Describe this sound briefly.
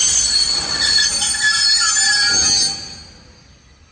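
Freight wagons rolling on the rails with their wheels squealing in several high, steady tones.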